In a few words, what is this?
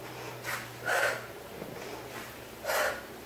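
breathing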